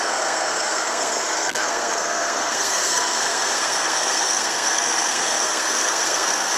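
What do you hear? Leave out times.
Caterpillar D8T bulldozer's C15 ACERT diesel engine running steadily while the dozer works.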